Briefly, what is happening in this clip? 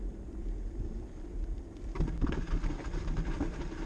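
Steady low wind rumble on a bicycle-mounted or handheld action camera's microphone, with tyre noise as a mountain bike rolls over asphalt.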